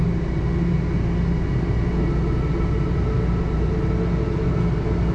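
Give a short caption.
Toronto Rocket subway car standing at a station platform, its onboard equipment giving a steady hum with a few thin tones.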